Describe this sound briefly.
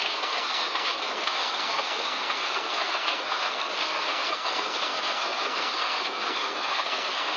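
Alco RS-8 diesel locomotive working under power at speed, heard from an open train window: a steady mix of engine, wheel-on-rail and rushing wind noise.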